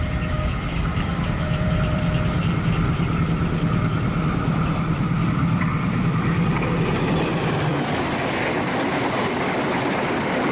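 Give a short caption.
A diesel locomotive hauling a container freight train approaches with a steady engine hum.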